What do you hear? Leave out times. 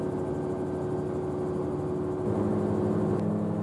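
Magni Orion M24 gyrocopter's engine and pusher propeller running at a steady cruise drone, heard inside the enclosed cabin.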